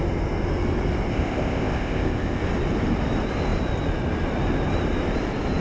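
Small motor scooter riding along at a steady speed: a continuous rush of wind on the microphone over the running engine and tyre noise, with no change in pace.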